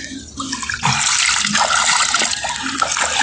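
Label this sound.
water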